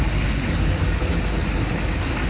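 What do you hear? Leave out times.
Steady rush of moving pond water over a continuous low rumble, with no distinct clicks or breaks.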